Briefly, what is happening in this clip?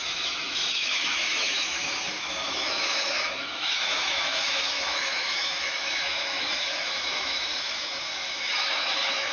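Oxy-fuel cutting torch hissing steadily as it cuts through steel.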